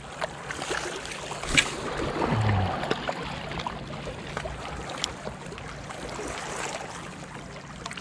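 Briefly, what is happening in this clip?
Small waves lapping and trickling against rounded shoreline rocks at the water's edge, with many small scattered splashes and clicks.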